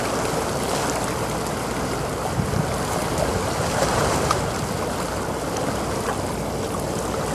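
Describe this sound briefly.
Wind and sea noise on a shoreline microphone.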